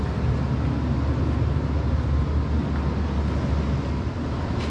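Steady low rumble of handling noise on a hand-held camera's microphone as it is carried down a stone spiral staircase, with a single click near the end.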